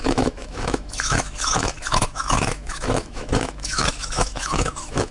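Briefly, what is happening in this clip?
Thin, clear ice being bitten and chewed, a dense unbroken run of sharp crunches and crackles.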